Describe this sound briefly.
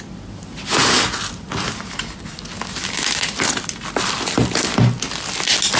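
Slime being played with by hand. First come sharp wet clicks and pops as fingertips poke into a glossy slime. After a short pause there is a long stretch of crinkling and crackling as a fluffy slime is stretched and a foam-bead slime is squeezed.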